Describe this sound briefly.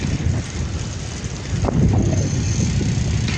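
Wind on the microphone and tyre rumble over rough, patched asphalt, with scattered rattles and clicks throughout.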